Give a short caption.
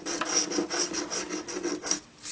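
A scratch-off lottery ticket being scratched.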